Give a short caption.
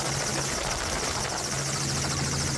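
Supercar engines in a drag race.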